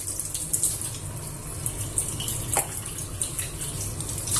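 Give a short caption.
Water running from a kitchen tap into a sink.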